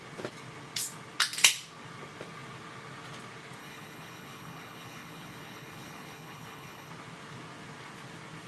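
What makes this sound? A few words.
dishes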